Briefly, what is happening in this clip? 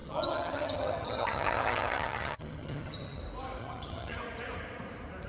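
Basketball game on a hardwood court in a reverberant gym: the ball bouncing, shoes squeaking and players calling out.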